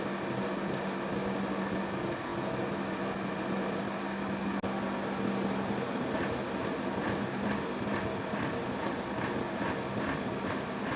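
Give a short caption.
Hydraulic forging press's power unit running.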